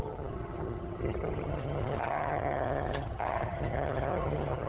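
A wolf's howl trailing off, its pitch sliding down and ending about one and a half seconds in. Then two short rough sounds about a second apart.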